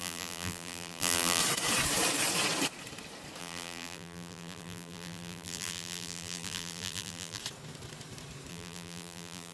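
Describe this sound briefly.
Food sizzling in hot oil in a small pan over a wood fire, flaring into loud hissing bursts several times as pieces of meat go into the pan.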